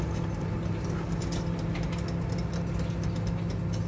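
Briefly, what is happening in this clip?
Caterpillar crawler bulldozer's diesel engine running steadily as the machine works.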